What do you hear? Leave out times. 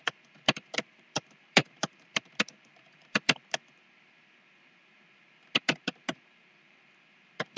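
Computer keyboard keys clicking as a sentence is typed, in quick irregular runs broken by short pauses.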